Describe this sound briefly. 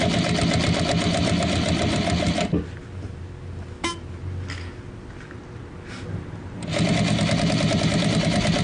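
Juki DDL-8700H industrial single-needle lockstitch sewing machine stitching a straight seam through a thick, many-layered fabric collar.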